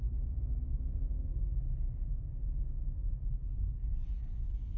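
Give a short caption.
Low in-cabin rumble of a Volkswagen T-Cross 200 TSI's 1.0-litre turbo three-cylinder engine and road noise while driving slowly.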